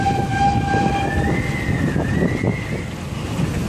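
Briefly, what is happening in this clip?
Showman's steam road locomotive on the move.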